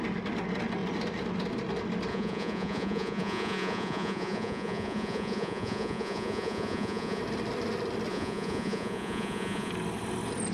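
Pillar drill running steadily, its bit drilling into the rim of a metal handwheel: an even motor hum with cutting noise over it.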